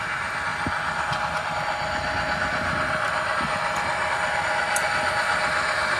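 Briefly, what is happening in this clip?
ScaleTrains Rio Grande SD40T-2 model diesel locomotive running with its train, a steady mechanical running sound that grows gradually louder as it comes out of the tunnel.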